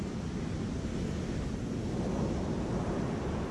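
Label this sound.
wind and surf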